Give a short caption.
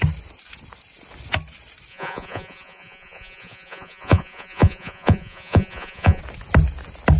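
Hatchet chopping into a wooden stick: a few scattered strikes.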